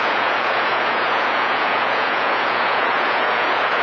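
Steady hiss of open-squelch static from a CB radio receiver on channel 28 (27.285 MHz), with no station coming through: band noise between skip transmissions. A faint low hum runs under it.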